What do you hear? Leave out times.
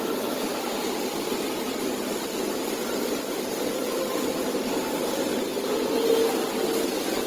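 Steady droning noise filling an indoor pool hall, even throughout with no distinct events.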